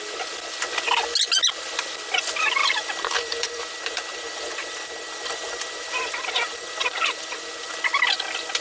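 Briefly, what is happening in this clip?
Irregular short scrapes, squeaks and rustles of a gaming chair's parts and packing being handled during assembly.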